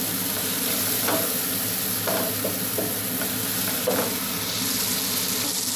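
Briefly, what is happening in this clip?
Chopped onion, garlic, tomato and kamyas sizzling in oil in a nonstick frying pan while a wooden spatula stirs them, with several light knocks of the spatula against the pan.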